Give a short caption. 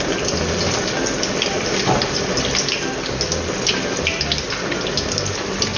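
Frozen spring rolls (lumpia) deep-frying in hot oil in a wok: a steady sizzle with scattered crackling pops.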